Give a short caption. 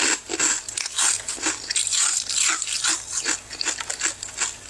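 Freezer frost crunching under scraping: a dense, continuous run of sharp crackly scratches.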